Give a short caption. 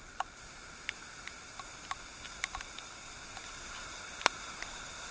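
Storm floodwater rushing out of a rusty culvert pipe and cascading down a rocky gully, a steady noisy rush.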